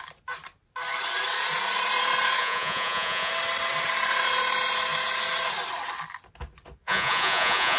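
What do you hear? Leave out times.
Small RC monster truck's electric motor and drivetrain whirring as the wheels are run on the bench.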